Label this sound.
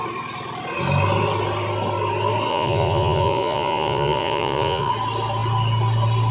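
backhoe loader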